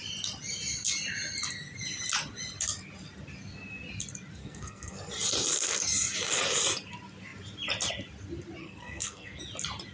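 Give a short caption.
Close-miked eating sounds: wet chewing and sharp mouth clicks as puri soaked in egg masala gravy is eaten.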